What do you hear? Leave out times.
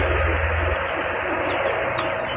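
Birds chirping, many short calls, over a steady background hiss.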